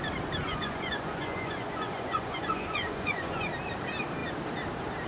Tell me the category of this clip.
Soundscapes > Nature